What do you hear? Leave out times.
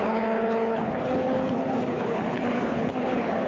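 Rally car engines revving hard on a race circuit, more than one engine at once, their pitch climbing and dropping again and again through gear changes and braking.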